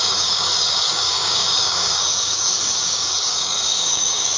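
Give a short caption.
Brazing torch flame hissing steadily with a faint high whistle as it heats copper refrigerant line joints to unbraze them.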